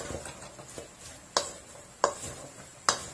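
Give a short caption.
A wooden spatula knocks and scrapes against a stainless steel mixing bowl as sliced apples are tossed.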